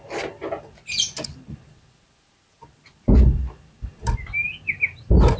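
Oriental magpie-robin calling: short whistled notes mixed with loud, harsh notes, with a brief pause about one and a half seconds in.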